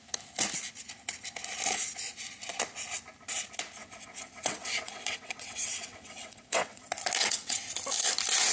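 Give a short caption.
Packing materials being handled: plastic wrap crinkling and tearing and styrofoam inserts rubbing and scraping.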